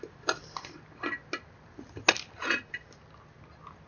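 A scattering of light clicks and taps from lidded drinking glasses and straws being handled on a table, the loudest a little past halfway.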